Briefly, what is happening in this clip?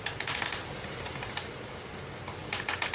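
Light clicks and taps of thin wooden cutout letters being picked up, shuffled and set down on a wooden tabletop.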